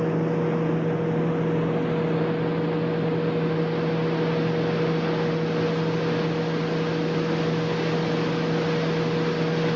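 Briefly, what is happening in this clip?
Steady drone of industrial plant machinery in a machine shop: a constant low hum with a steady higher tone over a broad rushing noise, unchanging throughout.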